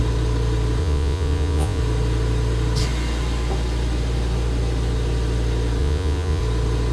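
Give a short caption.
Steady low hum of background room noise.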